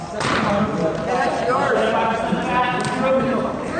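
Indistinct voices talking in a large, echoing gymnasium, with one hard thud about half a second in and a short sharp click around three seconds.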